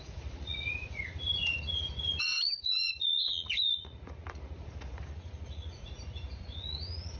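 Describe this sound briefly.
Oriental magpie-robin singing.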